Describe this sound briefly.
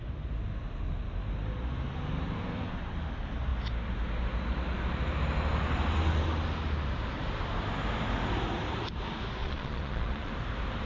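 Road traffic: cars driving past one after another.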